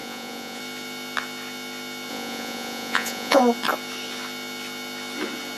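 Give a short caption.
Steady electrical hum with a few sharp clicks of plastic building blocks being handled.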